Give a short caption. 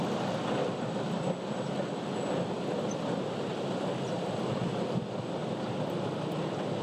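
Steady rumble and water noise of an inland motor cargo ship passing close by.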